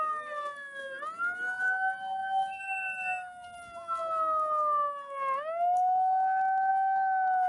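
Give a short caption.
Handheld megaphone's built-in siren wailing.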